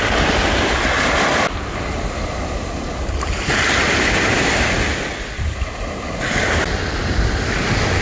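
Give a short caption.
Small waves washing up on a sandy beach and drawing back, in repeated surges, with wind rumbling on the microphone.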